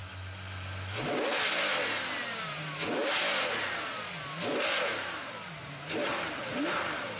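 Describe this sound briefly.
Supercar engines starting one after another: a Lamborghini's engine fires with a sharp flare and settles into a steady high idle, and after a short cut another engine fires and settles.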